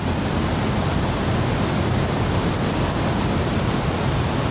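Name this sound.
cricket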